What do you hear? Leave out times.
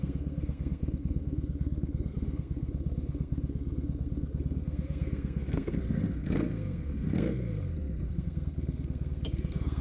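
2006 Triumph Bonneville T100's air-cooled parallel-twin engine idling steadily.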